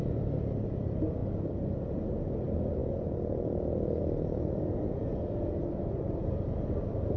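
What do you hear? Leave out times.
Steady low rumble of a vehicle driving slowly in traffic: engine and road noise picked up by a camera mounted on it.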